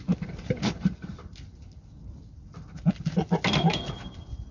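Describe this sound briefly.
Goats making short low grunting sounds mixed with clicks, in two flurries.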